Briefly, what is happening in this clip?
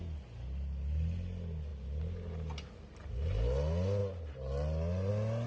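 Jeep Wrangler JKU engine revving hard in repeated bursts while mud bogging, the pitch climbing and falling several times.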